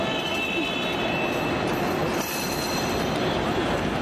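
Steady din of an outdoor crowd and traffic, with faint voices and a thin high whine or squeal in the first second or two.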